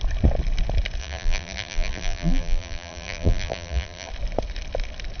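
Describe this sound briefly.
Underwater sound picked up by a submerged action camera.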